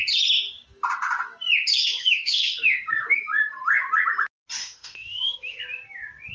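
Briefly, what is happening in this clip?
White-rumped shama (murai batu) singing vigorously: a varied run of loud whistled notes, quick slurred phrases and fast rattling trills, delivered in bursts with short pauses between them.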